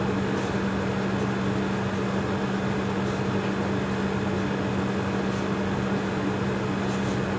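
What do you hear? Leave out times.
A steady machine hum with a low constant tone and a hiss underneath, unchanging throughout.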